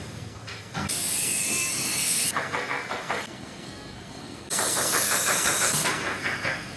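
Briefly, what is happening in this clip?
A knife cutting through crisp baklava with a shredded-pastry top, in quick crackling strokes and two longer sawing scrapes.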